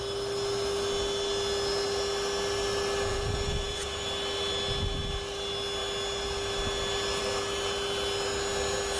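Wet-and-dry vacuum cleaner running with a steady whine, its upholstery nozzle drawn over a damp fabric car seat and sucking up the lifted foam and dirt. Two short, deeper rushes come a few seconds in as the nozzle works the cushion.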